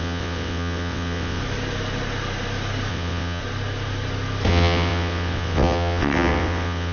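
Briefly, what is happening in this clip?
Car doors of a BMW 435i Gran Coupe shutting over a steady low hum.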